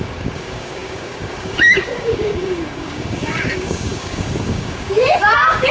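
A child's voice calling out loudly near the end, after a short sharp high chirp about one and a half seconds in and a long low tone that falls in pitch.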